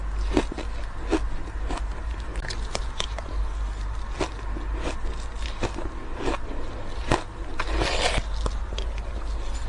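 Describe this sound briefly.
Close-up mouth sounds of someone chewing soft, powdery crushed ice.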